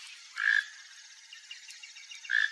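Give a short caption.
Toco toucan calling.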